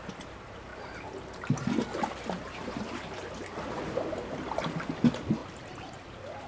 Soundscapes > Nature
Cave by the sea atmosphere
Atmospheric sounds from a cave by the Mediterranean Sea. Some gulping sounds can be heard as the water level rises and falls when it hits the rocks. Some faint bird sounds in the background.
day, atmosphere, exterior, sea, cave, sounds, gulping, atmos, ambience